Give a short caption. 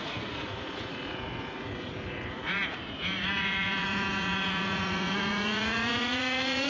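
Tamiya TNS-B nitro RC car's small glow engine, not yet fully run in or tuned, running and revving up and down as the car is driven.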